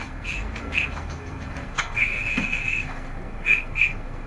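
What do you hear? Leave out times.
White-rumped shama calling: a run of short whistled notes.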